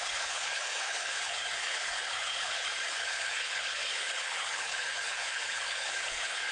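Handheld hair dryer running steadily, a loud rush of air with a faint steady whine in it, switched off abruptly at the very end.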